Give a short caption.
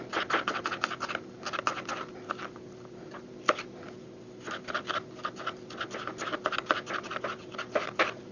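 Kitchen knife slicing bell pepper into thin strips on a plastic cutting board.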